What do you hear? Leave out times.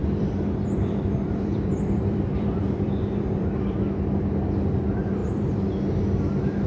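City ambience heard from a rooftop: a steady low hum and a constant wash of distant traffic noise.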